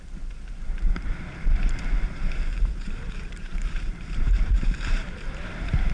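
Wind rushing and buffeting on an action camera's microphone during a downhill ski run, with skis sliding over snow underneath. The low rumble comes in irregular gusts.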